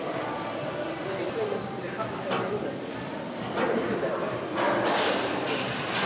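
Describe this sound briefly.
Voices in a busy gym, with several sharp metal clinks of a cable machine's weight stack during cable kickbacks.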